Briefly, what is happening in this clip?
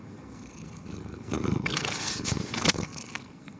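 Domestic cat purring steadily close to the microphone, a contented purr while being petted.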